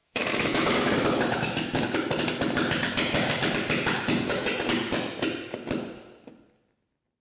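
Cannon-fire reaction: burning ethanol igniting in rapid bursts as potassium permanganate decomposes hydrogen peroxide beneath it, making a loud, fast volley of pops and bangs, several a second. It starts suddenly and dies away over the last second before stopping about seven seconds in.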